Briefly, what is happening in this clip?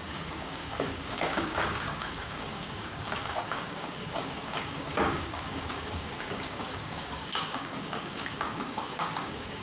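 Rabbits chewing soft soursop fruit: an irregular run of small wet clicks and crunches, with a few sharper clicks standing out, over a steady high hiss.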